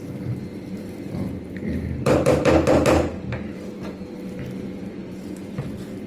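Wooden spatula stirring and mashing cooked rice and lentils in a pressure cooker pot, with a quick run of knocks of the spatula against the metal pot about two seconds in.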